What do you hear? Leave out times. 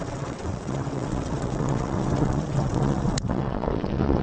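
Steady rain.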